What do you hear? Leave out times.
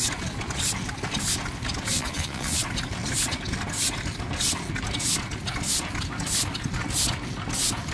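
Yanmar Diesel Type HC 10 hp single-cylinder diesel engine running steadily, its exhaust breathing out through the silencer in an even beat.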